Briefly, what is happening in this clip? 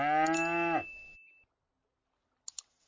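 A puppy yapping in a quick run of short barks, with one more bark a moment later.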